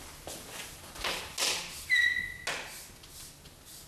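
Chalk writing on a blackboard: a few scratchy strokes, the loudest about one and a half seconds in, then a short high squeak of the chalk for about half a second.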